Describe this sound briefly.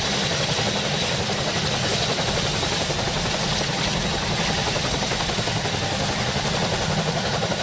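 Boeing CH-47 Chinook tandem-rotor helicopter running, with a fast, heavy rotor beat and a steady high whine from its twin Honeywell T55 turboshaft engines.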